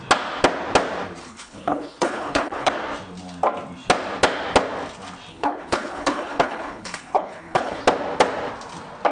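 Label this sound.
hammer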